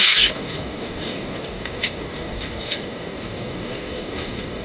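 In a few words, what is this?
moss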